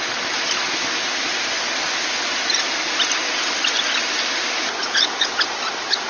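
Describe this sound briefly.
Steady hiss of running water.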